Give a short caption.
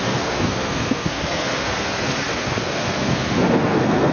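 Wind-driven lake waves breaking and washing over a rocky shore, with strong wind buffeting the microphone in a rough, rumbling roar.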